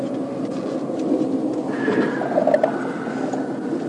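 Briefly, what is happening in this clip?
Steady hum of an idling car, heard through a police dashcam.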